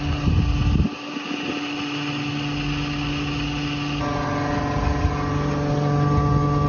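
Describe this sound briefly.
LPG autogas dispenser pump running steadily while it fills the van's gas tank through the filler hose.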